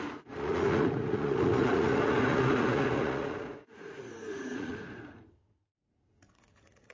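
Vitamix high-power blender running loud and steady as it purées chunks of sweet potato, onion and apple with water into a thick mash, then winding down with a falling pitch between about three and a half and five seconds in. Near the end, faint wet scraping and clicks as the thick purée is poured from the jar into a glass bowl.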